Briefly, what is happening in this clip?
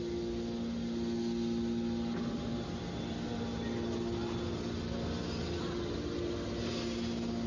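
Factory machinery running: a steady mechanical rumble with a low hum of two tones that drop out briefly a few times.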